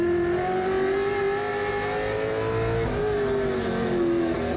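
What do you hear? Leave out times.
Late Model stock car's V8 engine heard from inside the cockpit at racing speed.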